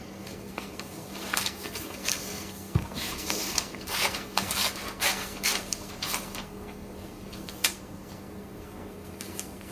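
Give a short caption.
Scattered rustling and clicking, in two clusters with a single sharp click between them, over a steady low hum.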